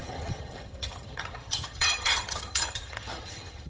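A rag rubbed briskly along a freshly soldered copper pipe to clean the joint, giving quick scrapes and light metallic clinks that stop suddenly near the end.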